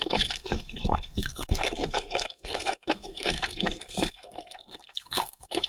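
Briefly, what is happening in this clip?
Close-miked chewing of sauce-coated mushrooms.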